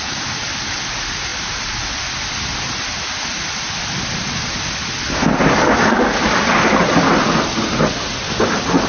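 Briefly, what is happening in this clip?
Heavy rain falling steadily during a thunderstorm.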